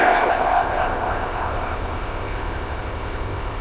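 Congregation reacting with crowd noise, loudest at first and settling to a steady level after about two seconds.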